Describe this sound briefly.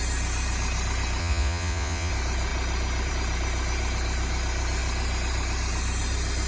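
Skid loader engine running steadily with a deep, even hum, supplying hydraulic oil to a cylinder machine's drive that is turning a bulldozer blade cylinder's barrel to unscrew its head gland.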